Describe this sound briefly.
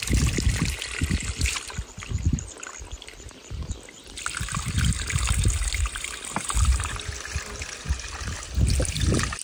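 Spring water trickling and splashing from the mouth of a plastic pipe into cupped hands.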